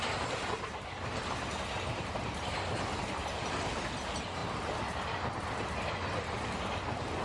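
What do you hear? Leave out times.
A WDP4D diesel locomotive hauling an express passenger train: a low steady engine drone as it approaches.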